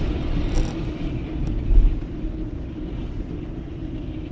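Steady road and engine noise of a car driving at speed, heard from inside the cabin, with a short low thump about one and a half seconds in.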